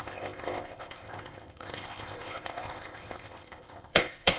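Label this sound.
soup stirring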